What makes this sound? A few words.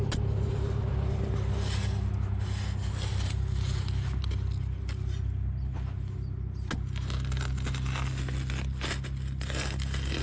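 shovel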